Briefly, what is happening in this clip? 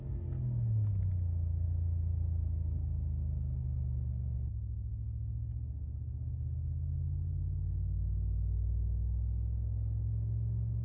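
Heard from inside the cab with the windows up: a 5.7L Hemi V8 exhaust through a Flowmaster Super 10 muffler with the first resonator deleted, giving a low, loud drone while the truck is shifted manually through the gears at low to moderate revs, the pitch dropping at each upshift.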